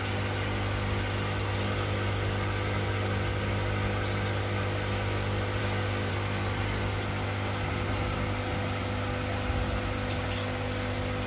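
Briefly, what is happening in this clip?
Steady electric hum of an aquarium air pump feeding the fry tank's airline, with a light hiss of aeration over it.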